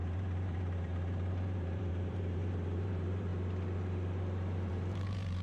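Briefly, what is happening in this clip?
Rayco RG50 stump grinder's engine running steadily at work speed while its cutter wheel grinds a stump and roots down into the soil.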